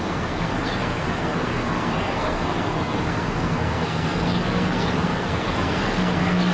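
Outdoor waterfront ambience: a steady background hum with a low drone that swells twice in the second half, and faint, scattered high bird chirps.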